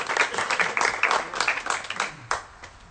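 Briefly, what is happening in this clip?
Audience applauding.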